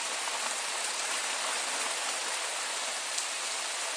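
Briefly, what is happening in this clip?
Heavy rain falling steadily: an even, unbroken hiss with no thunder.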